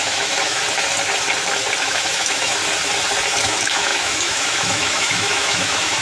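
Goja dough pieces deep-frying in hot oil: a faint, steady bubbling with scattered small crackles.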